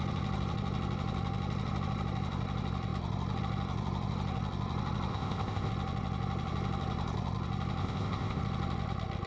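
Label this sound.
motorcycle engine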